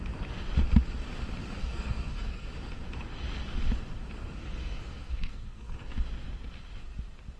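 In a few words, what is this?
skis on snow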